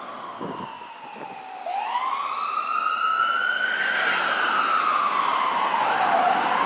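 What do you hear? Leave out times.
Emergency vehicle sirens in wail, slow rising and falling sweeps.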